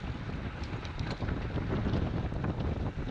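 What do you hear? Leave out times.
Wind buffeting a GoPro's microphone on a road bike ridden at about 24 mph: a loud, uneven rumble with scattered faint clicks.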